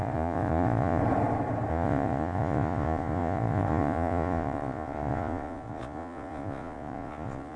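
Car driving: a steady low engine and road-noise hum that eases off a little about halfway through, with a couple of faint clicks near the end.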